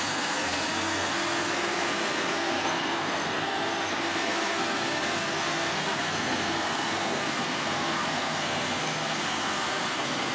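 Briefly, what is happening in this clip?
Claas Lexion 740TT tracked combine running steadily while harvesting soybeans: a constant engine hum under a broad rushing machine noise.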